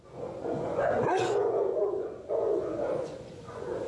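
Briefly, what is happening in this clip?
Dogs barking in a shelter kennel area, overlapping almost without a break.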